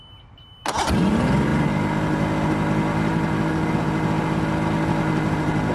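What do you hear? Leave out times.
1970 Mercury outboard motor starting: a couple of clicks and a short high beep.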